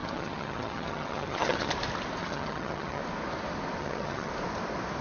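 Steady rush of a shallow river running over rocks. About one and a half seconds in there is a short cluster of sharp clicks.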